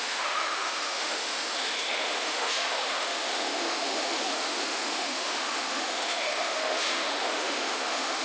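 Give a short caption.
Steady, loud machinery noise of a hot-forging press line, an even rushing din with a few faint knocks.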